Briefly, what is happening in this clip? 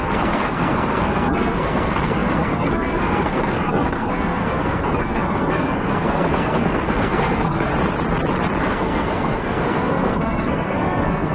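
Steady wind rushing over the microphone of a moving road vehicle, mixed with the running noise of the vehicle and its tyres on the road.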